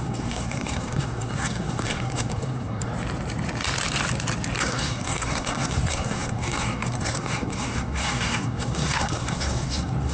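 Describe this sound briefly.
A thin plastic zip-lock bag crinkling and paper rustling as a decal sheet is handled and taken out of the bag, with a few sharp clicks and taps.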